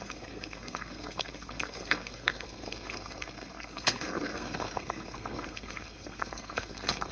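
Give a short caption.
Chicken curry bubbling at a simmer in a nonstick pan on a gas stove, stirred with a spatula, which knocks against the pan in a few sharp clicks.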